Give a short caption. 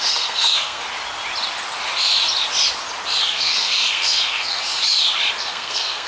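Birds chirping: many short, quickly falling high chirps repeating over a faint outdoor hiss.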